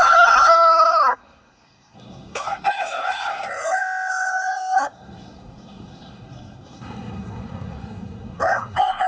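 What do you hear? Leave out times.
Roosters crowing over and over.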